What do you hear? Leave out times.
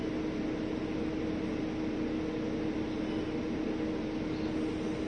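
Steady cabin drone on the upper deck of a double-decker bus: the bus's running hum, holding one constant low pitch.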